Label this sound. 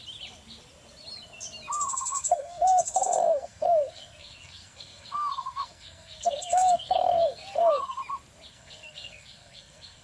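dove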